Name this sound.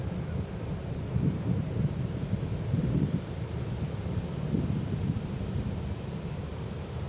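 wind noise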